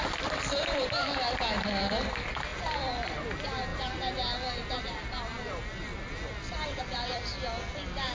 Liberty Square, Taipei - No Nuke
Opposed to nuclear power plant construction, Binaural recordings, Sony PCM D50 + Soundman OKM II